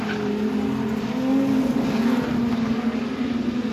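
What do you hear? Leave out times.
Speedway sedan race car engines running hard at speed, the pitch rising and falling slightly with the throttle.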